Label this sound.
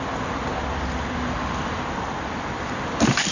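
bang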